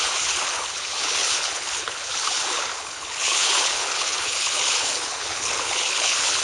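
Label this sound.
wind and waves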